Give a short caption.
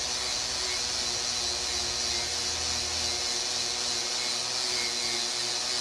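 Electric grinder fitted with a twisted-knot steel wire wheel, running steadily against a steel chainsaw guide bar and scouring off its old surface down to bare metal.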